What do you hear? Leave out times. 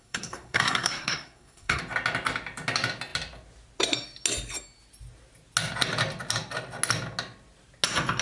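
Metal burner caps and flame spreaders of a gas hob being set back onto their burners by hand.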